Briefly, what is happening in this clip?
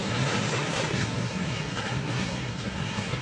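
Freight train's open wagons rolling past at close range: a steady rumble of wheels on rails, with clattering over the rail joints.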